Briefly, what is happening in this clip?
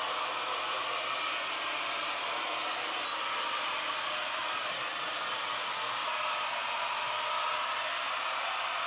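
Corded handheld electric paint sprayer running steadily with a high motor whine as it sprays paint.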